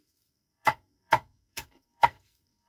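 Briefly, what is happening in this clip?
A blade chopping a heap of leafy green vines against a wooden block.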